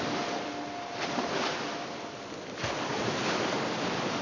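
Ocean waves crashing and breaking into spray on rocks: a steady rushing surf with surges about a second in and again near three seconds.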